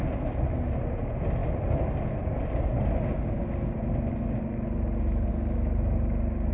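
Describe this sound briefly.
Bus engine and drivetrain running, heard from on board as the bus moves along a street.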